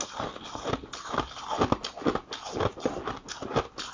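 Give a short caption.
Frosty pink ice balls being bitten and chewed close to the microphone: dense, crackly ice crunching, broken by a few brief pauses.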